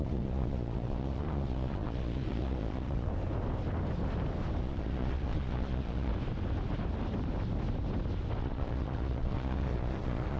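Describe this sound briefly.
Wind buffeting the microphone on a motorboat under way on a lake, over a steady low engine hum and rushing water.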